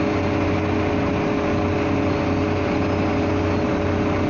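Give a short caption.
Heavy diesel engines of an excavator and a concrete mixer truck running steadily at close range, a constant drone with no change in speed.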